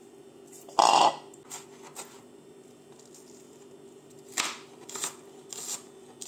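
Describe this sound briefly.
Kitchen clatter: scattered, irregular clicks and knocks of cookware and utensils being handled.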